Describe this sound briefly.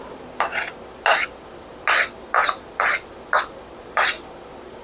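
Metal serving spoons clinking and scraping while dishing curried rice with chicken into a serving bowl: about eight short, irregular clinks.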